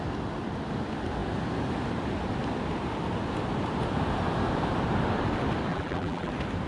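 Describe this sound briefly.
Ocean surf breaking and washing up a sandy beach, a steady rushing wash that swells and eases slowly, with wind rumbling on the microphone.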